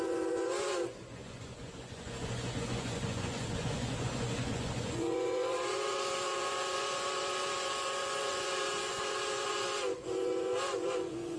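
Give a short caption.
Steam whistle of a geared steam locomotive sounding a chord in repeated signals: long blasts, two of them ending in two quick short toots, and one short toot. Between blasts the locomotive's working rumble and hiss carry on.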